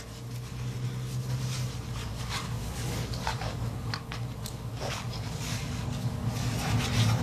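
Hands and a cloth shop rag rubbing and gripping a steel Weihrauch HW95 air-rifle piston while its split piston liner is worked out. Faint scrapes and small clicks sit over a steady low hum.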